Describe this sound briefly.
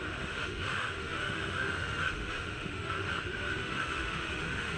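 YCF Bigy pit bike's new Daytona 190 single-cylinder four-stroke engine being ridden on light throttle while it is run in, its pitch rising and falling with the throttle.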